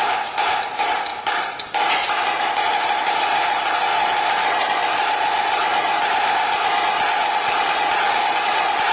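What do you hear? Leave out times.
Marching snare drum played solo with sticks: dense rolls and rapid rudiment patterns with a bright, ringing head tone.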